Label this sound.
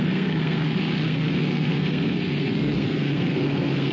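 aircraft engine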